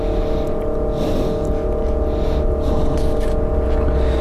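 A pause in speech: room tone with a steady faint hum and a few soft breaths.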